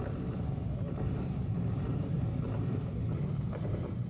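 Steady low rumble of wind on the microphone, with car engines running in the background.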